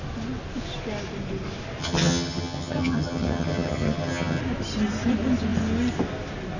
Tunel underground rail, Istanbul
a small one car train runs up and down the main hill in Beyoglu
20 February